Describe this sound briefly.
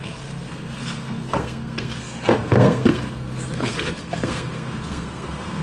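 Knocks, thuds and scuffing footsteps from several people moving up a concrete staircase, over a low steady hum.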